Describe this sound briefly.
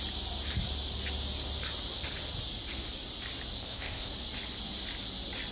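A steady, high-pitched chorus of insects in tropical woodland, shrilling with a regular pulsing rhythm.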